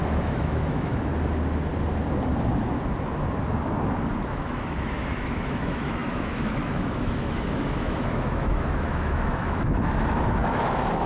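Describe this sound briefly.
Road traffic.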